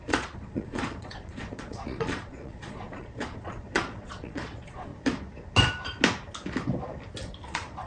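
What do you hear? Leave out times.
Close-up eating sounds: wet chewing and lip smacking as food is eaten by hand.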